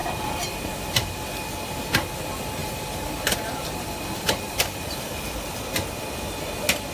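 Meat cleaver striking a grouper on a wooden chopping block: seven sharp knocks at uneven intervals of roughly a second, over a steady background hum.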